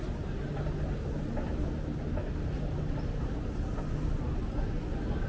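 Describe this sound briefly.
Indoor shopping-mall ambience: a steady low hum under the indistinct voices of passing shoppers.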